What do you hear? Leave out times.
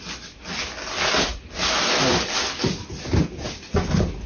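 Rustling and crinkling of plastic-bagged shirts and cardboard as hands dig through a cardboard shipping box, with scrapes and bumps as the box is shifted on the carpet.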